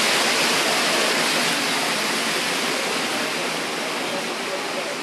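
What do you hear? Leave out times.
Model passenger train running on the layout track: a steady rushing rattle of wheels and motor that fades gradually as the train moves away.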